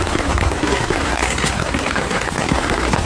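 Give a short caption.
Steady rain falling, many small drop impacts in a continuous hiss, with a few sharper ticks.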